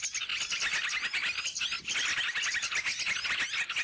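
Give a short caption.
Yellow-vented bulbul calls playing as a loud, unbroken stream of chirps. This is a lure recording (pikat) meant to draw wild bulbuls in for trapping.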